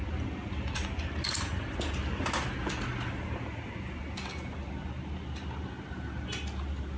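A few light clicks and taps from a hand handling a small 360 camera, the sharpest about one and a half seconds in, over a steady low hum.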